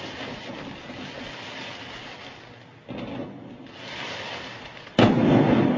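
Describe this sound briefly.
Explosive charges on a building set for demolition.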